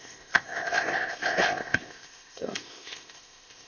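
A tight-fitting lid on a tin of air-rifle pellets being twisted and worked open: scraping and squeaking for about a second and a half, then a single sharp click.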